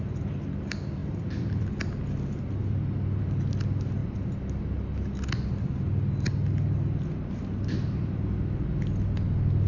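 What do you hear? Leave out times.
Steel nail nippers cutting through a thick, crumbly toenail: about ten sharp clicks at irregular spacing.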